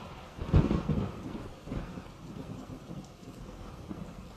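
A thunderclap about a second in, rumbling low, over steady heavy rain.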